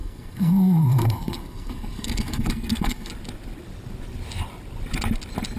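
Handling noise from a fishing rod and reel carrying the camera: scattered clicks and knocks, over a low background rush. About half a second in, a short tone falls in pitch.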